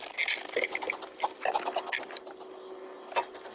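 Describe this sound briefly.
Scattered light clicks and knocks of beekeeping tools and wooden hive parts being handled at a hive, over a faint steady hum.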